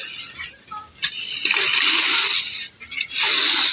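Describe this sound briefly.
Dry leaves and brushwood rustling and scraping as they are raked with a long-handled tool, in three long strokes.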